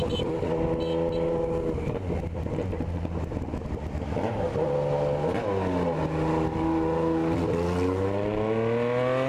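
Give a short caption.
Yamaha MT-09's inline three-cylinder engine heard from the rider's seat, revving up and easing off several times as the bike accelerates and slows in traffic.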